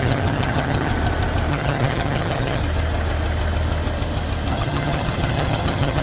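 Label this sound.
diesel engine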